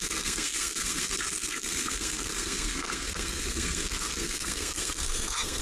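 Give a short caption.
Food frying in a pan with a steady sizzle while a spoon stirs and scrapes against the pan in runs of quick strokes.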